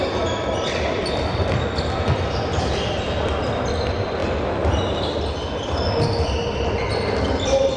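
Handballs bouncing on an indoor sports hall floor while many players run across the court, shoes squeaking over and over, with the echo of a large hall and indistinct voices in the background.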